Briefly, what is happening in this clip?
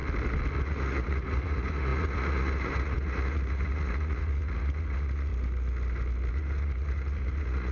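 ATV engine running steadily while the quad rides along a dirt trail, picked up close by a microphone on its front rack, with a heavy low rumble throughout.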